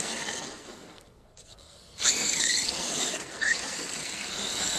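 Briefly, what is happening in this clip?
ARRMA Kraton 6S RC monster truck driven hard on loose dirt: its brushless motor gives a high whine that rises and falls with the throttle, over the rush of tyres on dirt and gravel.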